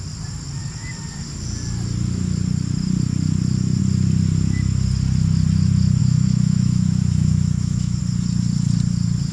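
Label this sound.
insects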